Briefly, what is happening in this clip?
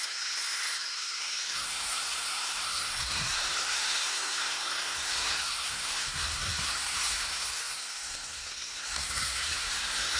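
Angle grinder with a flap disc running against a steel sledgehammer head, a steady high whine over hiss.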